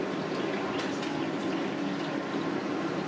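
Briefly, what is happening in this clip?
Wok frying over a high-flame gas burner: a steady roar with oil sizzling.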